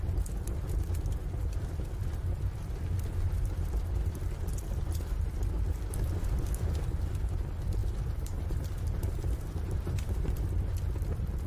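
Rain ambience: steady heavy rain with a deep low rumble and scattered sharp drip ticks, cutting off suddenly at the end.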